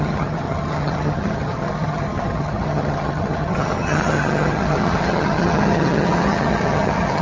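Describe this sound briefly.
Motorhome engine running steadily as it drives off slowly, heard from inside the cab.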